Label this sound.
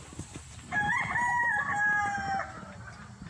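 rooster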